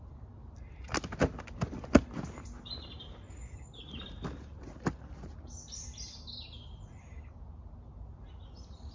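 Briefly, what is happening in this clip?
Wild birds chirping and calling in short, repeated phrases.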